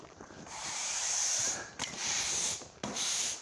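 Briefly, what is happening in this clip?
Broom sweeping a concrete shop floor.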